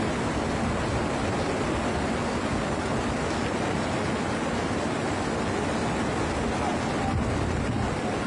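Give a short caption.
Torrent of muddy flash-flood water rushing past in a steady, loud roar of noise.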